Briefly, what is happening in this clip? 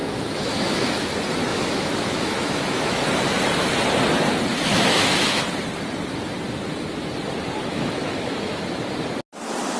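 Heavy storm surf: big waves breaking against a pier in a continuous rush of crashing water, with wind. It swells in surges.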